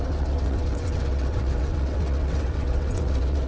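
A steady low machine hum, with a few faint light clicks as a small fastener is worked into a roller-furler drum by hand.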